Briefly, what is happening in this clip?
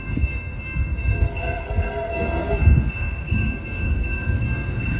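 Railroad crossing bell ringing steadily while the gate arms lower, with a few dull thumps.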